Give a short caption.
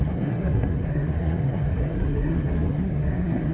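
Quest Kodiak's turbine engine and propeller droning steadily in the cockpit at reduced power on approach, slowing to 70 knots.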